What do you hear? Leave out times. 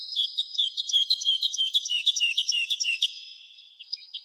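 Woodlark singing: a series of phrases, each a run of quickly repeated notes that speed up, fade and fall slightly in pitch, with short pauses between phrases.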